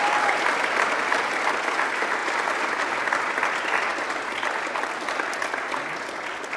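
Crowd applauding, the clapping slowly dying down.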